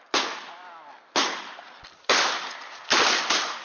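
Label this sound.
shotgun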